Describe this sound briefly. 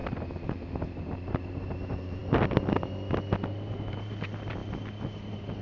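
Motorcycle engine running at a steady cruise with a faint whine whose pitch drifts slowly up and down, under wind buffeting the microphone.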